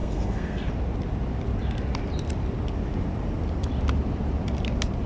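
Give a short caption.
Hooded crow pecking and tearing at a piece of raw chicken, its beak striking the meat in scattered sharp clicks over a low steady rumble.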